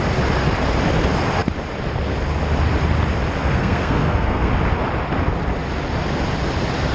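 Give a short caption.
Honda Varadero motorcycle riding along a gravel road: wind buffeting the microphone over the engine's steady run and tyre noise.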